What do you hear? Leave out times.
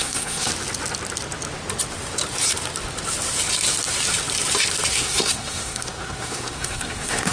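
Footsteps and crackling on twigs and dry forest litter, with scattered knocks and scrapes of wooden poles being set against a pole-wall shelter.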